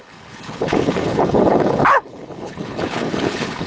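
Pit bull giving two short, high yelps about two seconds apart, over a steady rush of sea water and wind on the microphone.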